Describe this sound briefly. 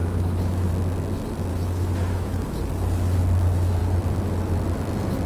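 A loud, steady low rumble of background machinery that hardly changes.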